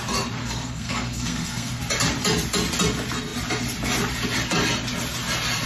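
Slotted metal spatula scraping and tapping against a frying pan as it is worked under the edges of an omelette, a few short scratchy clicks over a faint steady hum.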